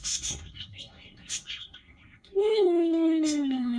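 Budgerigar chirping and chattering in short, scratchy bursts while held and stroked. In the second half a long humming tone slides slowly down in pitch for over a second.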